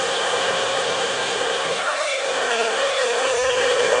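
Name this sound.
chainsaw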